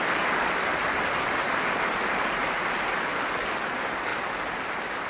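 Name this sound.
applause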